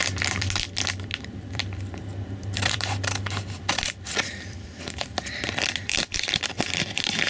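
Foil trading-card booster pack crinkling in the hands, cut open with scissors around the middle, then crinkling again as it is pulled open, with short quiet pauses between.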